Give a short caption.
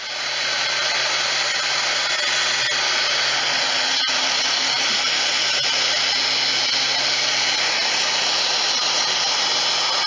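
Electric saw-chain sharpener running.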